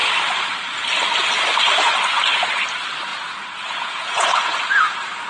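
Steady rush of flowing water, a stream-like nature-sound background, with a few faint short chirps.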